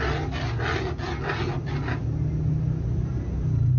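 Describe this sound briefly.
A metal spoon scraping and stirring thick tomato sauce in a metal pan, in many short strokes over a steady low rumble.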